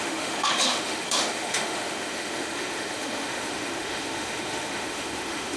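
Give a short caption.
A metal spoon clinking against a skillet as sauce is scooped.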